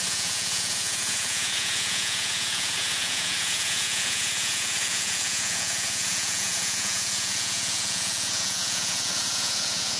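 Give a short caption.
Belt-driven multi-crop thresher shelling maize cobs, powered by a small single-cylinder stationary engine. The engine runs at a steady drone under a continuous hiss from the threshing drum and the grain.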